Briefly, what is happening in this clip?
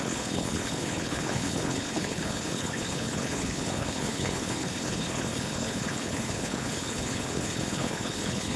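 Seismic shot-hole drilling rig running and drilling: a loud, steady machine noise with a strong hiss.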